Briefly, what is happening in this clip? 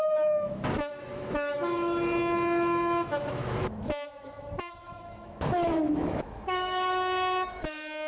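Horns of several British trains, among them a Freightliner Class 66 diesel locomotive, sounding many two- and multi-tone blasts: mostly short toots switching between pitches, some longer held notes.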